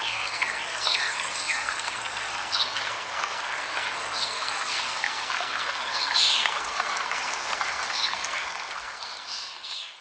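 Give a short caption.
A stream running over stones, with birds chirping repeatedly over it.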